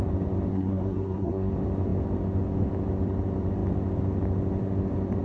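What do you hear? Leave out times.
Benelli 502C's 500 cc parallel-twin engine running through its stock exhaust, cruising at a steady, even speed.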